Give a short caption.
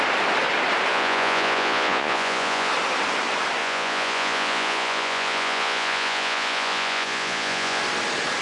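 Sea waves washing on the shore: a steady rushing that swells and eases, dropping suddenly in level a few times.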